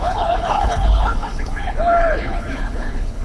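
Several raised voices on and beside an open football field calling out and shouting to one another as the teams line up for a play, with a couple of longer drawn-out calls overlapping.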